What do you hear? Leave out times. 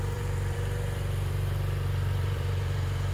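Ingersoll garden tractor's engine running steadily as the tractor drives with its front loader.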